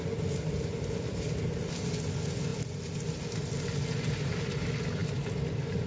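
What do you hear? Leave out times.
A wooden spatula tapping and scraping in a non-stick frying pan.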